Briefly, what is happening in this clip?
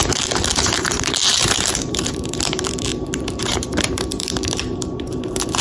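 Foil trading-card pack being torn open.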